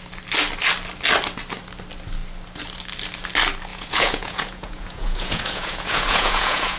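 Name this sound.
card pack wrapper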